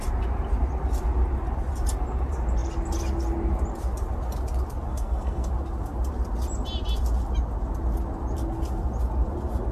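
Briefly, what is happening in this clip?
Chipmunk feeding in a clear plastic window feeder: scattered small clicks and taps of seed being cracked and shuffled, over a steady low rumble.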